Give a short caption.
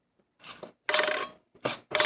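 K-Power M0261 RC servo's motor and gear train whirring as it sweeps its horn back and forth. The strokes get louder and quicker until they merge into a continuous whirring, which cuts off suddenly.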